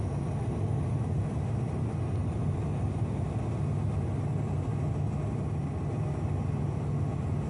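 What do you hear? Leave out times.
Steady cabin noise inside a Cessna Citation XLS on long final approach: a low, even drone from its two rear-mounted Pratt & Whitney Canada PW545A turbofans blended with airflow rush, with a few faint steady high tones above it.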